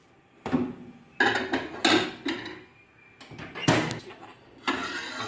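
Several sharp knocks and clunks, then a short scraping stretch near the end: a glass baking dish being handled and set down at an open microwave oven.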